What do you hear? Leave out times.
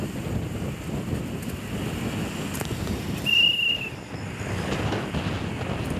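Steady rush of wind on the microphone mixed with road noise from a moving vehicle.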